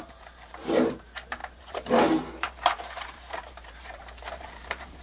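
Handling noise from an airsoft P90 as a small battery is fitted into the back of the gun: a few irregular plastic knocks and clicks in the first three seconds, then softer rubbing.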